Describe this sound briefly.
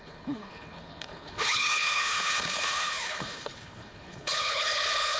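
Battery-powered top-handle chainsaw whining at a steady pitch.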